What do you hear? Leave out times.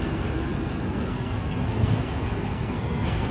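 Wind buffeting the microphone outdoors.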